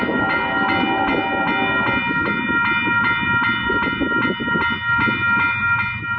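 Railroad crossing warning bell ringing in evenly repeated strikes. About six seconds in, the horn of the approaching train starts sounding and holds steady.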